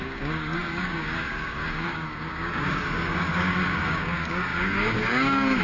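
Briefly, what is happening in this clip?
Snowmobile engine revving, its pitch rising and falling again and again with the throttle.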